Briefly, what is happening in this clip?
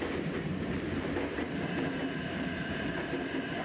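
Shanghai Metro Line 2 electric train arriving and slowing into the station: the wheels rumble on the rails with a few sharp clicks over rail joints early on, and a gently falling electric whine sets in as it slows.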